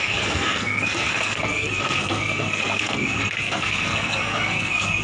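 Car alarm of a crushed SUV sounding in rapid rising whoops, about three a second, over the steady low hum of the JCB excavator's engine.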